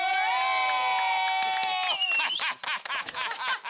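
A small group of adults cheering together in long, held shouts. Just after two seconds there is a brief higher shout, followed by a quick run of sharp hand slaps and short yells as they high-five.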